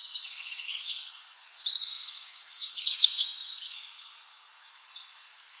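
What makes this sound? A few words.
bird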